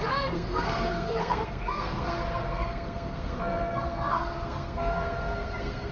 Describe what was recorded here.
Distant bells from the cathedral just across the river and noisy children on bikes. Recorded with a Mix Pre 3 and 2 beyer lavaliers.